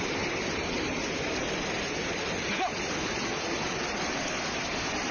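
Landslide of jade-mine waste collapsing into a flooded mine pit: a loud, steady rushing roar of sliding earth and surging water. A short cry cuts through it about two and a half seconds in.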